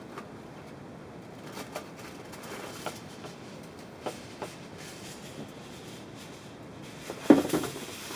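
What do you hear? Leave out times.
Aluminium foil being pulled from its box, torn off and crinkled as it is handled.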